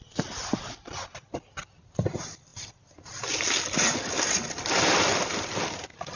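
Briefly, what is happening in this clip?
Handling noises at a steel mesh fire pit.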